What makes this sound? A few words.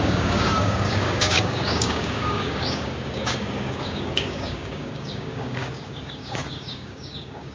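bird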